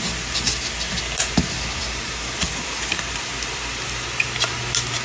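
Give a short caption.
Clear plastic packaging being pried and slipped off an iPod touch: a handful of sharp plastic clicks and taps.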